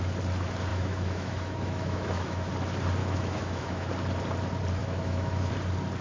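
Outboard motor of a small aluminium boat running steadily under way, a constant low drone, with water rushing along the hull and wind on the microphone.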